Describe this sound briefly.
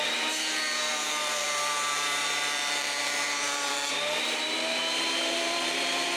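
Benchtop thickness planer switched on, its motor whining up to speed.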